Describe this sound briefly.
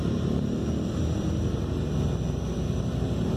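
Douglas DC-3's twin radial piston engines and propellers running steadily at low power as the plane taxis, a continuous rumbling drone heard from inside the cabin.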